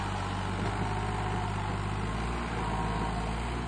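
Farm tractor diesel engines running steadily, a low engine drone with a slight change in the engine note about halfway through.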